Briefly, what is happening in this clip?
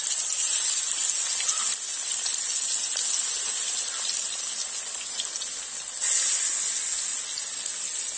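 Carp pieces sizzling as they fry in hot oil in a kadai.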